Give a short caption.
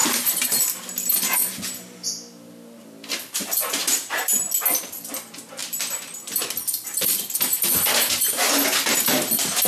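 German Shorthaired Pointer sniffing and whimpering in bouts, with short pauses between them.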